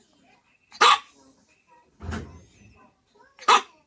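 Yorkshire terrier giving two short, sharp barks, one about a second in and one near the end, with a softer low sound between them. These are demand barks, the dog urging its owner to come to bed.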